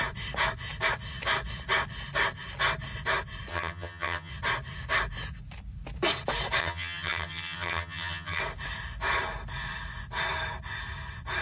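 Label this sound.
breathing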